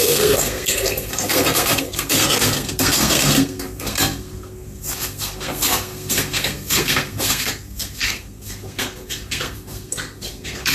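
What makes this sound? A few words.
water tap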